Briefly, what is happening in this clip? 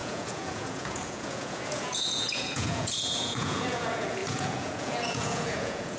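Basketball being dribbled and passed on a hardwood gym floor, with repeated knocks of the ball and many short, high squeaks of sneakers as players cut and stop.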